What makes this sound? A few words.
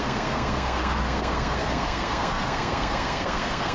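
fountain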